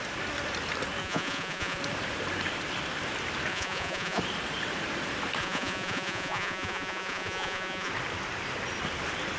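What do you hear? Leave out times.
Hands rubbing and pressing a whole raw chicken on a wooden chopping board, with occasional sharp slaps or taps, over a steady outdoor hiss.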